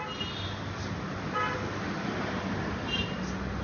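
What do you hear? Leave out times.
Steady low background rumble with short vehicle horn toots.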